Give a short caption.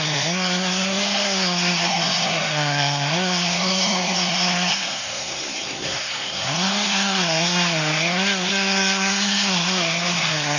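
Stihl MS 462 two-stroke chainsaw running at high revs while cutting through a walnut trunk. Its pitch drops and climbs back several times as the chain works through the wood.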